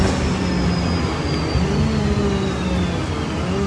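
Bus running on the road, heard from inside the passenger cabin: a steady low engine drone and rumble with a faint high whine that slowly falls in pitch.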